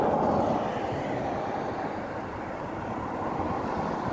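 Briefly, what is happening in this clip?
Cars passing on a wet road, the hiss of tyres on wet asphalt swelling and fading as each one goes by, several times over.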